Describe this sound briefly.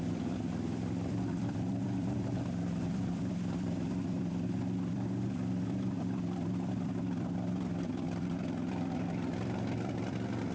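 Engine of a lifted Chevrolet S-10 pickup revving as its mud tyres churn through a deep mud pit.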